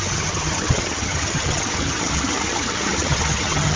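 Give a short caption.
Steady rushing of a small mountain stream cascading over granite.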